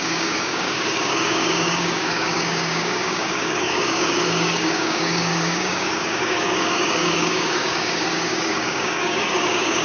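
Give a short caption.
Shark Stratos upright vacuum cleaner running on carpet, its motor hum and brushroll steady.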